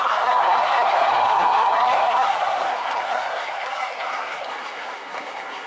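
Audience laughing and applauding after a punchline, with a few voices cheering. It swells in the first second or two, then slowly dies away.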